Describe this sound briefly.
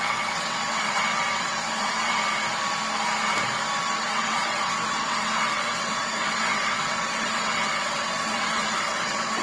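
Vertical slow juicer running, its motor and auger pressing pineapple chunks into juice. It makes a steady hum that holds one pitch.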